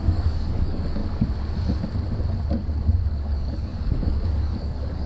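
Bass boat running on choppy open water: heavy wind buffeting on the microphone, with water rushing and slapping around the hull, at a steady level throughout.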